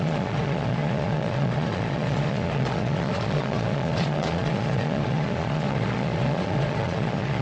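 Steady low mechanical hum over an even background noise, with a few faint short clicks, the clearest about halfway through.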